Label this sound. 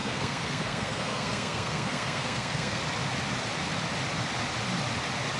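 stream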